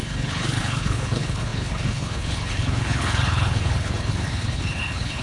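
A motor vehicle passing, its low engine rumble swelling to a peak midway and then fading. A few short high chirps come near the end.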